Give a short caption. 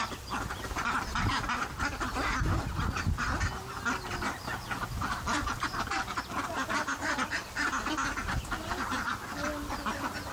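A large flock of domestic ducks quacking continuously, many calls overlapping.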